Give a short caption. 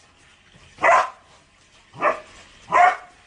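A dog barking repeatedly, about a dozen short loud barks in uneven clusters.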